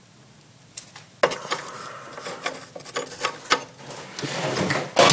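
A small reciprocating refrigerator compressor being worked loose and lifted out of a mini fridge's base: irregular metal scraping, knocks and rattles, starting after a single click about a second in and getting louder near the end.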